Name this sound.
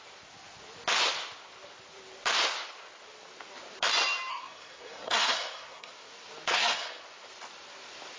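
handgun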